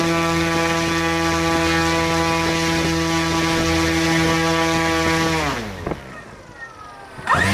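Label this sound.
brushless motor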